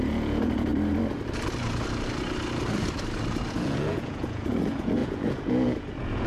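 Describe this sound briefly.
Dirt bike engine being ridden, revving up and down over and over as the throttle is worked.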